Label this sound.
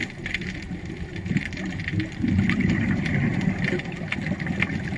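scuba bubbles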